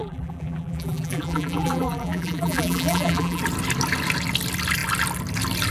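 Water pouring out of a plastic container and splashing into a stainless steel sink, starting about half a second in and running steadily.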